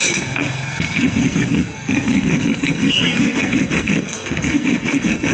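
A wire brush and then a file scraping back and forth over the lead terminal post of a motorcycle battery, in quick repeated rasping strokes with a couple of short pauses.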